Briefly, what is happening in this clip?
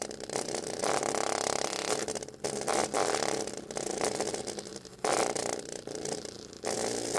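Tiny full-range speaker driver overdriven with bass from the subwoofer channel of an Acoustic Energy Aego M amplifier, its cone at extreme excursion giving a harsh, buzzing, rattling distortion instead of clean bass.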